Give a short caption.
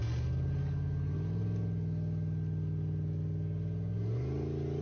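Turbocharged Chevrolet truck engine heard from inside the cab, pulling hard under heavy throttle with its pitch climbing in stages.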